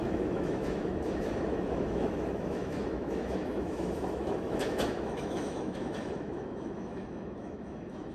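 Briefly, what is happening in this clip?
New York City subway train pulling out of the station and passing by: a steady rumble of wheels on rail with repeated clicks over the rail joints.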